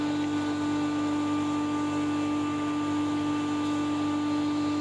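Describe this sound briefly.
Steady, loud machinery hum with a constant low drone and a few higher fixed tones over an even rushing noise, unchanging throughout: running plant-room equipment such as a neighbouring compressor, pump or fan.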